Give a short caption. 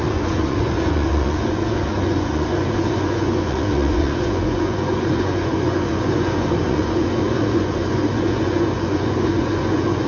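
Steady hum and drone of bakery machinery running.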